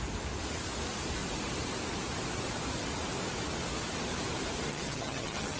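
Steady rain falling on dense foliage: an even, unbroken hiss.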